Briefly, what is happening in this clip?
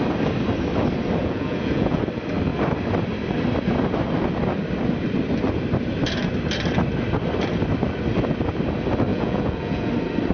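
Freight train cars (covered hoppers and tank cars) rolling past close by: a steady rumble of steel wheels on rail, clacking over the rail joints.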